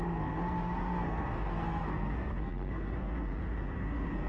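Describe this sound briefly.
Open-wheel dirt-track race car's engine running, heard from on board the car.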